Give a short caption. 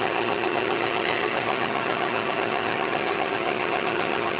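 Automatic napkin tissue folding machine running steadily, a continuous mechanical clatter with a fast, even rhythm.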